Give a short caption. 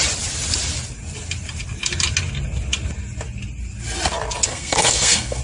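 Oil drain plug on a Saturn Ion's oil pan being loosened with a hand tool and unscrewed by hand, with a few light metal clicks and clinks.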